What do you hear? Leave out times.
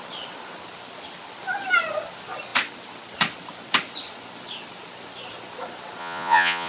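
Tabby cat making short, faint chirps and meows, several falling in pitch, among scattered sharp clicks.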